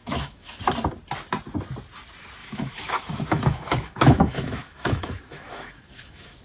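Rustling and knocking of a stiff paper shopping bag and a cardboard gift box as the box is lifted out of the bag: a string of irregular crinkles and soft knocks, loudest about four seconds in.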